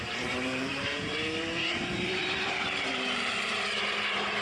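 Model jet's gas turbine engine: a whine and rush as it flies past. The whine falls in pitch and the rush grows louder toward the end.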